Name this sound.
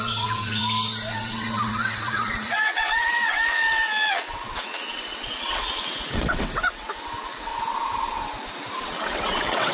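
rooster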